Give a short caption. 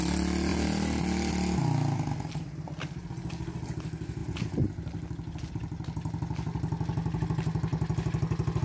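Small ATV engine running.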